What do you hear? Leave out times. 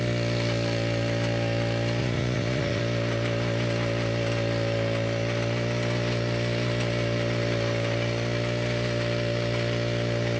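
Small petrol mini-tiller engine running steadily under load as the tines churn garden soil, holding a near-constant speed with small wavers; its carburettor has just been repaired.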